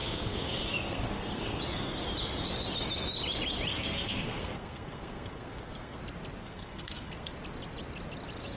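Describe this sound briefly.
Woodland birds chirping and singing over a steady hiss.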